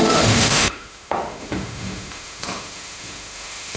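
Chopped onion hitting hot oil in a stainless steel kadai: a short loud sizzle that cuts off suddenly about a second in. After that a faint steady sizzle, with a few short scrapes and taps of a metal slotted spatula stirring the onion against the pan.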